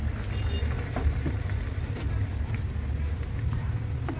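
Chicken, carrots and coconut milk simmering in a nonstick pan, an even bubbling crackle over a steady low hum. A few light clicks from a spatula stirring the pan near the end.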